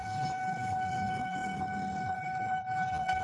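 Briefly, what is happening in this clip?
Railway level-crossing warning bell sounding continuously in one steady high tone, signalling an approaching train. Motorcycle engines idle underneath.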